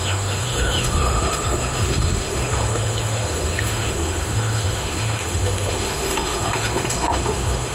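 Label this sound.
chicken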